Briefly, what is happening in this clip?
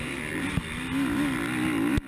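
KTM motocross bike's engine heard from on board, revving up and falling back again and again as the rider accelerates, shifts and eases off around the track.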